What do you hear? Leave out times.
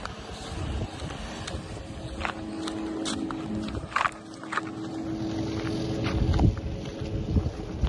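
Outdoor street ambience dominated by wind buffeting a handheld microphone, rumbling in irregular gusts.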